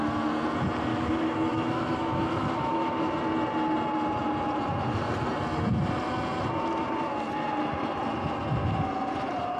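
Sur-Ron electric motorbike riding with its motor whine steady, its pitch dropping a little near the end, over tyre hiss on the wet road and wind on the microphone. A single thump about five and a half seconds in.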